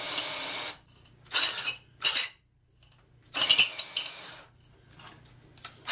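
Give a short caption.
Cordless drill driving a diamond hole saw, grinding into a wet workpiece.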